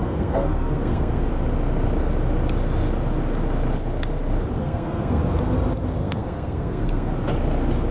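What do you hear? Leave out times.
City bus heard from inside while driving: a steady engine and road rumble, with a few faint clicks from interior rattles.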